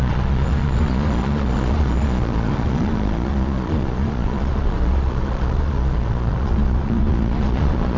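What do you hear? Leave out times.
Steady city traffic and road noise heard from a moving car, with a heavy low rumble of wind on the microphone.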